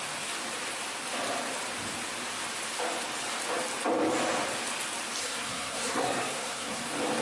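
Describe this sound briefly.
Steady rain falling, an even hiss, broken by about six short, louder thumps.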